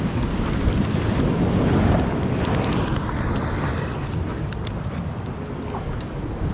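Surf washing on a stony shore with wind buffeting the microphone, and a scatter of small sharp clicks and taps on the stones through most of it.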